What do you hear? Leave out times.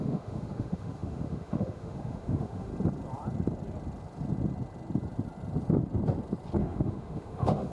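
Wind buffeting the microphone in gusts, a low rumble that swells and falls unevenly.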